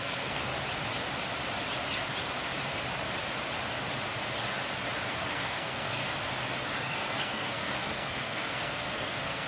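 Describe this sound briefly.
Steady rushing of running water, even throughout, with brief faint high chirps of small birds scattered through it.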